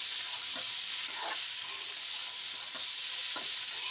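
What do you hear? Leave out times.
Cauliflower and papaya sizzling in a metal karai while a metal spatula stirs and scrapes through them.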